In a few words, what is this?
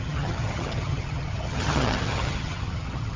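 ocean waves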